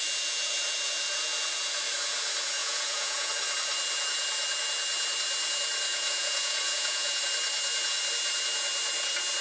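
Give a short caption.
A drill press driven by a brushed washing-machine motor, running at raised speed and drilling into rusty steel plate. The motor and the cutting make a steady, even sound, with a high tone running through it.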